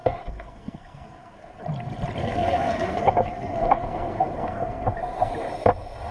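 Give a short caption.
Underwater sound of scuba regulator breathing.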